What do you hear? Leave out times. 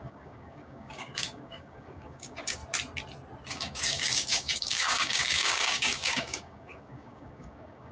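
A few light clicks.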